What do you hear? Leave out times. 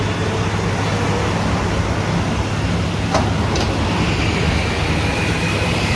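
A vehicle engine idling steadily with a low hum.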